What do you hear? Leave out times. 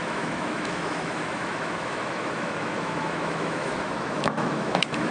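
Steady background noise, a low rumble and hiss like distant road traffic.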